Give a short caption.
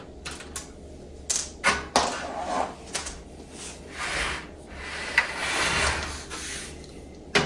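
Screwdriver working the screws out of an AV receiver's sheet-metal cover: a long run of small clicks and ticks.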